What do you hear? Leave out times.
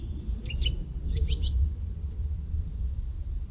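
Woodland songbirds chirping and calling: many short rising notes and a few quick trills, scattered throughout, over a steady low rumble.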